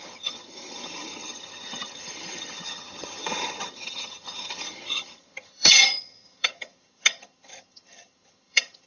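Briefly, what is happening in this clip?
Hammer striking a wooden-handled chisel to set a groove line in a cold steel bar on the anvil.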